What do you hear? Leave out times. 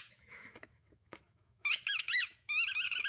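Squeaker toy squeaking fast and over and over as a husky puppy chews it.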